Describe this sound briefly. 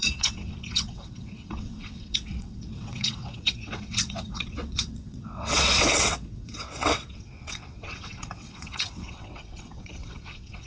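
Close-miked wet chewing of spicy noodle soup (fire champon), with many small mouth clicks and smacks.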